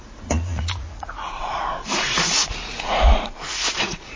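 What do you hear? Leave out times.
Close-miked chewing and mouth sounds of a man eating braised beef short rib, with scattered sharp clicks and clinks of a wooden spoon and chopsticks against a stainless steel bowl.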